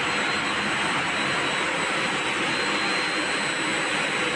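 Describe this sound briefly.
Loud, steady rushing drone of machinery running in a pump room, with a thin high whine above it.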